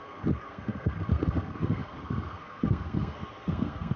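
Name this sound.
keyboard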